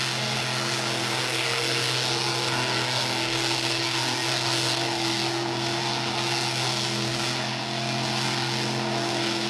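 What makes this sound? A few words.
truck engine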